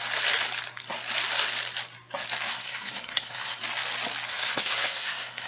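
Plastic snack bags of gummy candy crinkling and rustling as hands dig through a cardboard box full of them, with a brief lull about two seconds in.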